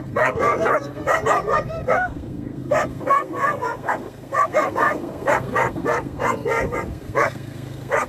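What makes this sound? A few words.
dog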